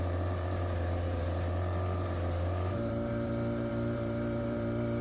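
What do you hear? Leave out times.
Yamaha 15 hp two-stroke outboard motor running steadily under way, pushing a small inflatable boat.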